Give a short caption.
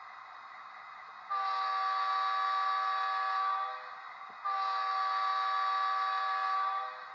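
Sound decoder of an Amtrak F40PH model locomotive playing a K5LA horn sample through its small speaker: a chord of several steady tones blown long, long, short, long.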